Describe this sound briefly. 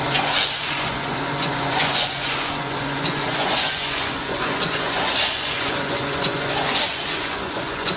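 Vertical form-fill-seal bagging machine running.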